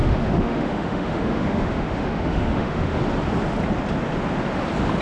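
Steady wind rumble on the microphone over sea water washing around a kayak.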